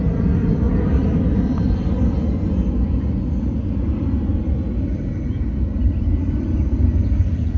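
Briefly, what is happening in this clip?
A golf driver striking a ball off a tee.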